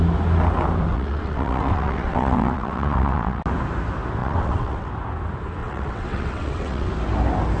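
Road traffic: a steady hum of car engines and tyres, swelling and fading as vehicles pass.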